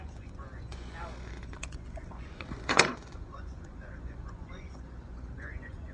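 Small scissors snipping a printed photo: a few faint snips, with one sharp, louder snip about three seconds in.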